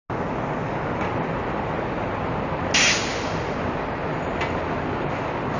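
Steady loud machinery noise filling a wire rope rigging shop, with a short sharp hiss about three seconds in and a couple of faint metallic clicks.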